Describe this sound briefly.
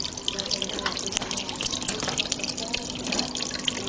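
Water from a small tabletop waterfall spout pouring and splashing into a turtle tank's basin: a steady trickle full of small drips and splashes. A steady low hum sits underneath.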